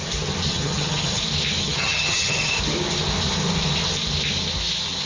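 Shower spray running steadily, water rushing and splashing onto a smartphone held in the hands under the jet.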